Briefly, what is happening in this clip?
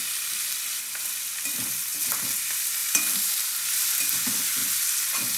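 Onions, dried fish and tomato sizzling in a cast-iron wok on a gas burner. A metal spoon stirs through the food, scraping and clicking against the pan.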